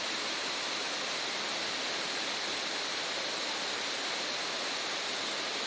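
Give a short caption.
Torrential rain pouring down and floodwater rushing along a street: a steady, loud rush of water that never lets up.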